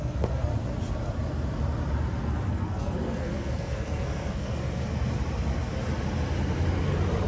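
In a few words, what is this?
air conditioner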